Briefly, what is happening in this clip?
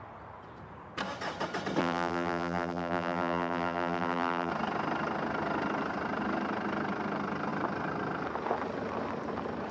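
A single thump like a car door shutting.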